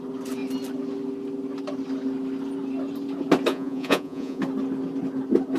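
A steady machine hum made of two even tones, with scattered sharp clicks and knocks, several close together near the end; the hum stops abruptly at the very end.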